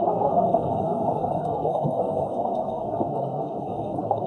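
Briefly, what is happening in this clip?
Muffled, steady underwater water noise picked up through the camera's waterproof housing, with small swells in level but no distinct events.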